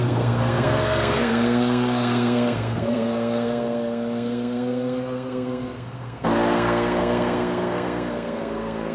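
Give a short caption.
Motorcycle engines passing through a corner one after another, their pitch falling as they slow and rising again as they accelerate away.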